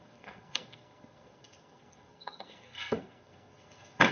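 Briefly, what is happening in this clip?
Hand tools clinking and knocking against metal parts in a car's engine bay: irregular single clicks and knocks.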